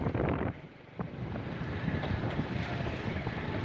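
Wind buffeting the microphone over a steady vehicle engine rumble while on the move, settling in after a brief dip about a second in.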